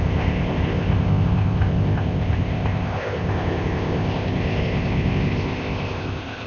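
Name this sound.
truck engine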